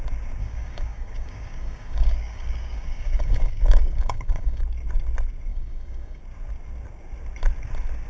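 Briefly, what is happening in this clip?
Mountain bike descending a dirt singletrack at speed: heavy wind buffeting on a helmet camera's microphone, with tyres crunching over dry leaves and dirt, and sharp knocks and rattles of the bike over bumps, rising and falling with the terrain.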